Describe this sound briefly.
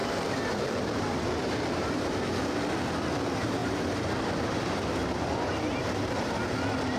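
A field of dirt late model race cars with GM 602 crate V8 engines running laps together. The engines make a loud, steady, unbroken noise.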